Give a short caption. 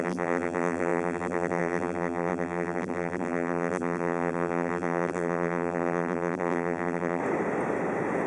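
Steady cabin noise of an Airbus A320 descending to land, heard from a window seat beside the engine: an even rush of engine and airflow noise.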